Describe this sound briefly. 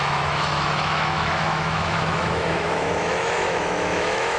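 Super Sedan drag-racing cars' engines at full throttle, launching and running down the strip, their pitch climbing and dipping.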